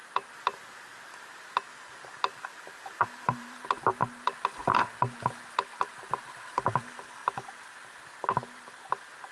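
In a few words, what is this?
footsteps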